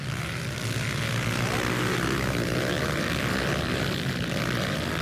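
A pack of dirt bikes racing by at full throttle, several engines revving together and getting louder about half a second in.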